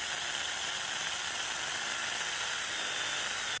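Saker 4-inch cordless electric mini chainsaw running and cutting through a branch, a steady high hiss with a faint motor whine. It cuts off abruptly near the end.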